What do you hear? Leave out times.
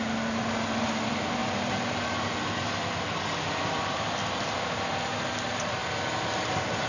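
John Deere 6250R tractor's six-cylinder diesel engine running steadily under load as it pulls a reversible plough through the soil.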